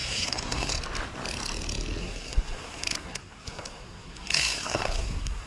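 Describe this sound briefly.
Metal climbing hardware, pulley trolleys and carabiners on steel safety cables, rattling and running in several uneven bursts.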